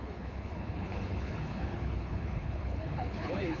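Steady rush of churning rapids water around a round river-rapids raft, with wind buffeting the microphone. Voices come in near the end.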